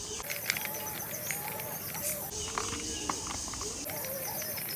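Crickets calling in a high continuous trill that breaks off about halfway through and starts again, with pet pigeons cooing softly in repeated low calls. Faint small clicks come from a screwdriver turning screws into a plastic toy car.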